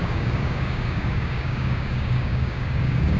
下埤公園, Taipei City - Sitting in the park
Near the airport noise, Traffic Sound, Dogs barking
Zhongshan District, Taipei City, Taiwan, 3 April 2014, ~13:00